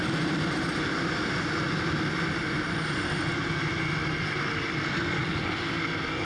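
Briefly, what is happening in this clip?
Onboard sound of a 250 cc supermoto motorcycle engine being ridden hard, its pitch rising and falling over and over as it revs out and shifts through corners, under a steady rush of wind on the microphone.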